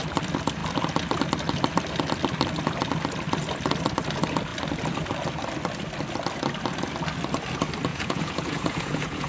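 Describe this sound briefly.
HHO generator's gas bubbling hard through water.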